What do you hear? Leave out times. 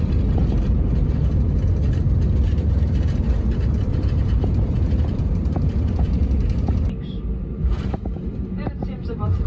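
Airbus A320neo landing, heard from inside the cabin.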